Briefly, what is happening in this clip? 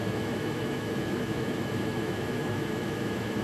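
A steady machine drone with a thin, constant high whine above it, unchanging throughout.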